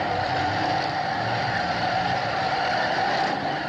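Engines of several demolition-derby cars running together in a steady, loud din.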